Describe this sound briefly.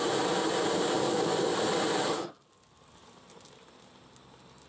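A large blowtorch firing a jet of flame, a loud, even rush.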